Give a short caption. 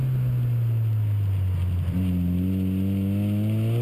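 Mazda RX-7's turbocharged 13B two-rotor rotary engine driven hard on track: its pitch climbs in several long pulls, each cut off suddenly by a gear change or lift, and falls away between them as the car slows for corners.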